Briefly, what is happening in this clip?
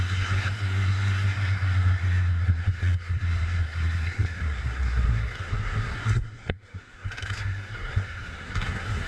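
A racing kart's engine, heard from a camera mounted on the kart itself, running hard and steadily lap after lap.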